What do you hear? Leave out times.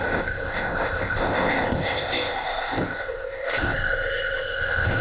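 Tamiya CC-01 Unimog RC truck's small electric motor and gearbox whining steadily as it drives, heard from a camera inside the cab.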